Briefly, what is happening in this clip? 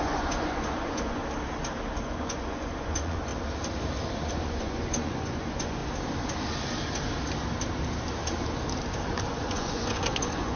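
Refuelling at a gas pump.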